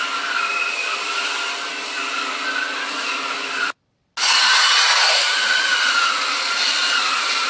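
Endermology machine running: a steady whir from its suction pump and motorised roller head. It breaks off briefly about three and a half seconds in and comes back louder.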